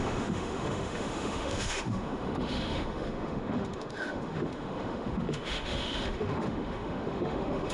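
Wind buffeting the microphone over choppy open sea, with water sloshing and a sharp knock about one and a half seconds in.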